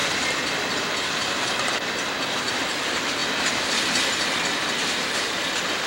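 Southern Pacific freight cars, tank cars and boxcars, rolling past close by: a steady noise of steel wheels on the rails.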